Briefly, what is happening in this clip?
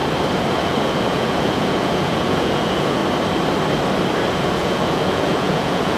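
Full-scale wind tunnel running: a loud, steady rush of air with a high whine.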